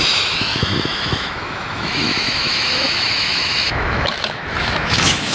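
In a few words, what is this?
inflatable boat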